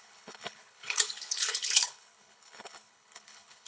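Wet clicking and squelching of slip-covered fingers on soft clay on a potter's wheel, in a short burst about a second in. Otherwise near silence.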